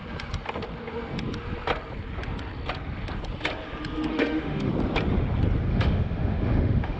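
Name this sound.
wind noise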